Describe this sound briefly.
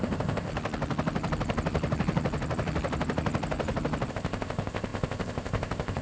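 An engine running steadily with a rapid, even pulsing beat.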